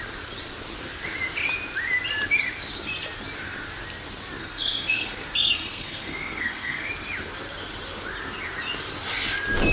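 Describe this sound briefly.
Small woodland birds chirping and singing.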